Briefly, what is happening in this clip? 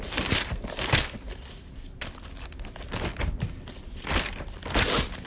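Pages of a Bible being flipped through.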